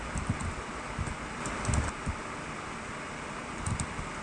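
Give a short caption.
Typing on a computer keyboard: short, irregular runs of keystrokes over a steady background hiss.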